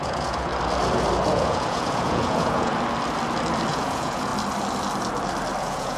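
Green coffee beans poured into a stainless steel mesh colander: a steady, dense rattle of many small hard beans hitting the mesh and each other, swelling over the first second.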